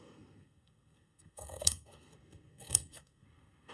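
Fabric shears cutting through cloth in three short snips, about a second apart.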